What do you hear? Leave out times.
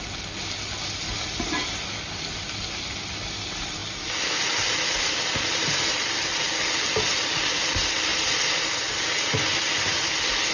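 Green beans sizzling in a hot nonstick frying pan as they are stir-fried, with a few sharp clicks of the slotted spatula against the pan.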